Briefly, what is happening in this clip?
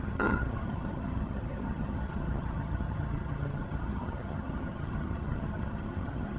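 Engine of a small crane truck idling with a steady low hum.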